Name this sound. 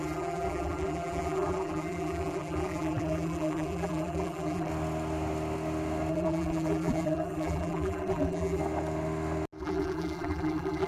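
speedboat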